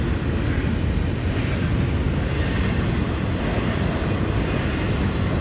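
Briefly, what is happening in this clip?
Florida East Coast Railway freight train's container cars rolling steadily past at close range: a continuous low rumble of steel wheels on the rails.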